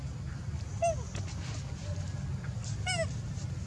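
Baby macaque giving two short, high squeaks about two seconds apart, each dropping in pitch; the first, about a second in, is the louder. A steady low rumble runs underneath.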